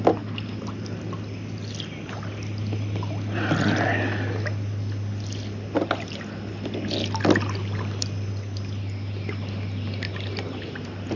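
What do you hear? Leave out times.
Kayak paddle strokes: the blades of a double-bladed paddle dipping and pulling through calm water, with water dripping and trickling off the blades between strokes, over a steady low hum.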